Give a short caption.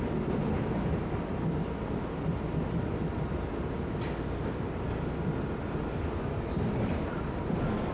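MBTA Blue Line Type 4 subway car running between stations, heard from inside the car.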